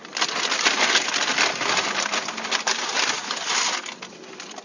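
Dense, crisp crinkling and crunching from a bag of potato chips, close to the microphone, dying away near the end.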